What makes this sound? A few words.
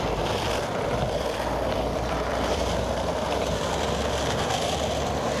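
skateboard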